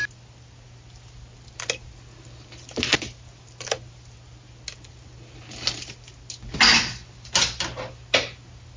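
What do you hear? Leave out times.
Scattered clinks and knocks of a metal spoon against a stainless-steel steamer pot.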